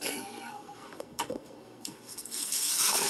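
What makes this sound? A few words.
plastic bag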